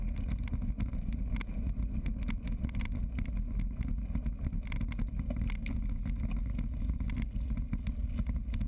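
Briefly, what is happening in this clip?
Wind rumbling on a GoPro microphone as a mountain bike rides over a bumpy grass and dirt track, with frequent rattles and knocks from the bike over the bumps.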